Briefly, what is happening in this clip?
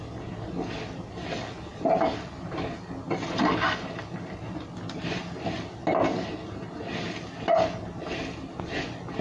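Metal ladle scraping and clanking against an aluminium cooking pot while stirring tomatoes, shallots and spices frying in oil.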